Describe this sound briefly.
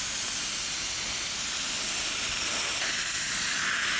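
Airbrush spraying dark brown paint onto a model locomotive's metal body shell: a steady hiss of compressed air and paint spray that starts suddenly and keeps on with only slight changes.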